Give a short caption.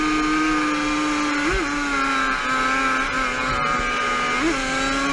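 Yamaha Banshee race quad's twin-cylinder two-stroke engine running hard at high revs, heard from on board. The engine note holds high and steady, dipping briefly and climbing back several times through the lap.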